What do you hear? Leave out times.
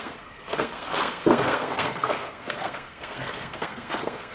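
Papers and packaging being handled and sorted on a table: irregular rustling with scattered clicks and light knocks.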